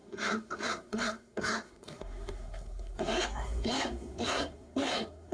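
Hand file rasping across the rounded end of a small wooden block in quick strokes, about two a second, with a short pause midway, shaping the curve.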